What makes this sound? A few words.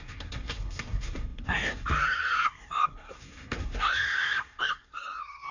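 scream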